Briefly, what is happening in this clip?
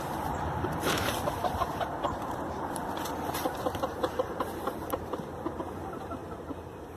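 Small flock of chickens clucking softly while pecking and tearing at a pile of fresh-cut grass.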